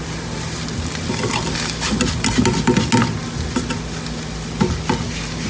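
Plastic spatula scraping and clicking against a nonstick frying pan as scrambled eggs are stirred and scraped off the bottom, with the eggs frying. The scrapes come in a quick cluster about two to three seconds in, then a few more near the end.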